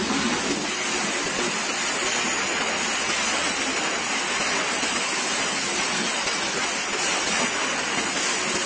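Freight wagons rolling over the track, heard from between the rails right under them: a steady, loud rush of wheels running on the rails, with a thin high-pitched tone running through it.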